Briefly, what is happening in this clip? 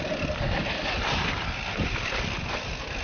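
Mountain bike rolling down a rocky dirt singletrack: tyres crunching over dirt and loose stones, with a low rumble and the bike rattling, and a few sharp knocks from rocks along the way.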